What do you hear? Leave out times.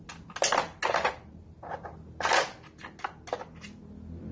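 Irregular hard plastic clicks and clacks from a dog puzzle board as a toy poodle works at its bone-shaped lids and pieces.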